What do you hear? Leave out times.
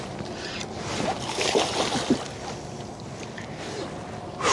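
Small splashes and knocks of water around a kayak while a hooked striped bass is fought.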